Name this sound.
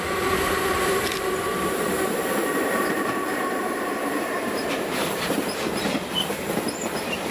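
freight train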